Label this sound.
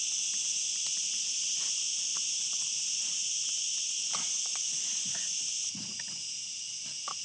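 insects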